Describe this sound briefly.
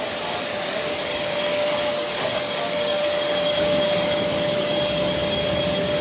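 Steady rushing drone with a steady whine from a parked jet airliner, heard at its boarding door.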